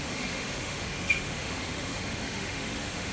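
Steady hum of a coordinate measuring machine running an automatic measuring cycle, mixed with room ventilation, with one short high beep about a second in.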